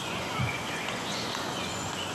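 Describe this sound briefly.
Lakeside nature ambience: a steady outdoor hiss with small birds chirping and twittering faintly and repeatedly.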